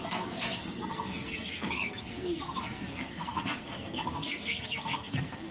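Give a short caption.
Outdoor bird chorus: many birds chirping and calling.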